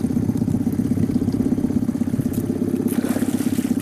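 Boat motor idling steadily with a fast, even pulse. In the second half come a few short splashes from a hooked pike thrashing at the surface beside the boat.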